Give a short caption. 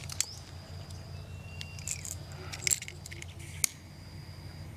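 A few light clicks and clinks of small objects being handled, over a steady low hum and a faint, on-and-off high insect tone.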